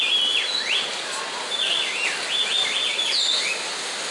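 A songbird singing: phrases of quick whistled notes that swoop up and down, each phrase about a second long with pauses between, over a steady background hiss.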